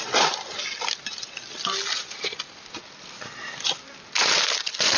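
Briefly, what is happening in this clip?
Dry leaf litter crackling and rustling as hands work on the forest floor.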